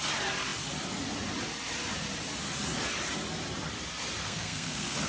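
Hot-water extraction carpet-cleaning wand, fed from a truck-mounted unit, hissing steadily as it is stroked across the carpet, spraying hot water into the pile and vacuuming it back up. The rush surges briefly about half a second in and again near the end.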